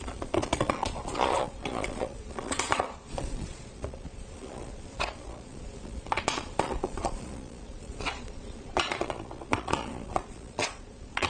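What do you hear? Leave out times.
Hard plastic Lego pieces clicking, rattling and knocking as they are handled and pressed together, with the large molded plastic boat hull scraping and bumping on the tabletop.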